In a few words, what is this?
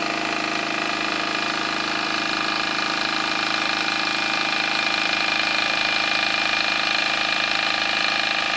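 water pump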